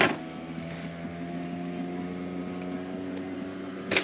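A motor running steadily at an unchanging pitch, with a sharp knock just after the start and another near the end.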